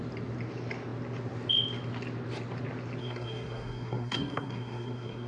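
Close-up eating sounds: quiet chewing and small wet squishes and ticks of fingers handling soft corn-tortilla tacos, over a steady low hum. One short high squeak comes just under two seconds in and is the loudest sound.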